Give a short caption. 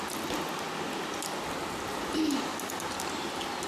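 Eating with the hands: fingers squishing and mixing rice and curry on plates, chewing, and scattered small clicks, over a steady background hiss.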